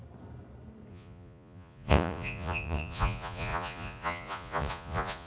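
Table tennis rally: the ball clicks sharply off the paddles and the table in quick, uneven succession, starting suddenly about two seconds in after near quiet. A brief high squeak, typical of shoes on the court floor, comes about a second into the rally.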